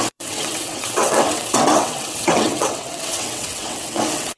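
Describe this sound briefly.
A pot of mushroom broth cooking on a gas stove with a steady hiss.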